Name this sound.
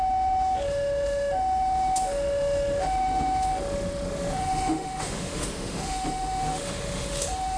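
level crossing alarm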